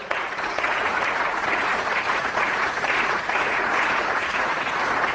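Members of a parliament applauding: a steady round of clapping that starts abruptly and keeps up.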